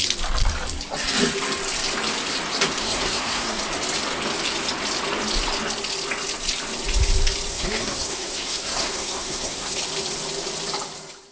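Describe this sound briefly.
Water running steadily, like a tap into a sink.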